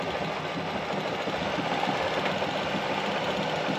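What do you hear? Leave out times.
Alfa Alfamatic 103-3 sewing machine running steadily at speed, the needle stitching in a rapid, even rhythm as it sews a disc-cam decorative pattern stitch.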